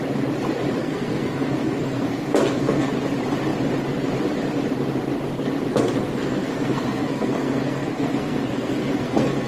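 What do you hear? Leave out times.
Steady mechanical hum of room machinery, with about seven sharp knocks spread through it as a 10-inch scimitar knife slices a beef rib roast into steaks on a plastic cutting board.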